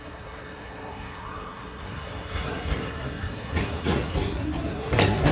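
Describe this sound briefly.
Emergency vehicle sirens from an approaching column of fire engines. A slow rising wail comes first.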